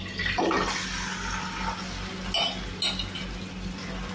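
Small turmeric-coated fish going into hot oil in a kadai and sizzling, the sizzle fading over about two seconds as they fry. Two sharp clinks of metal cookware follow, about half a second apart.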